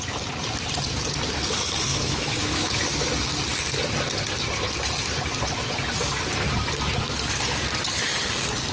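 Marinated beef tikka skewers sizzling on a barbecue grill: a steady hiss with scattered small crackles and pops.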